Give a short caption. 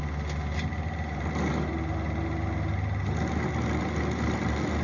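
Kubota KX71 mini excavator's diesel engine running steadily as the machine tracks and turns over gravel.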